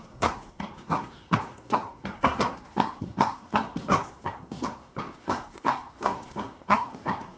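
A horse's hooves striking the ground in a steady, even rhythm, about two to three beats a second, as it moves around on the lunge.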